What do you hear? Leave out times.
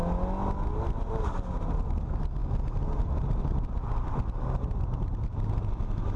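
Scion FR-S's 2.0-litre flat-four engine, heard from inside the cabin, revving up and down as the car is driven through a cone course.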